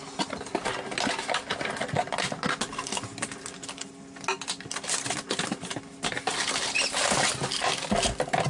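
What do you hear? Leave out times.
Cardboard box being opened by hand: irregular knocks, taps and scrapes of the flaps and inserts.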